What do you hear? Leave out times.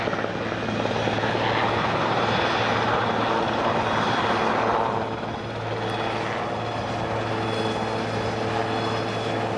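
Large Sikorsky S-61-type firefighting helicopter hovering low and coming down toward the ground.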